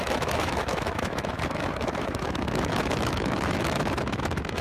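Wind rushing and buffeting over the microphone from a moving car, mixed with the car's road noise, loud and steady.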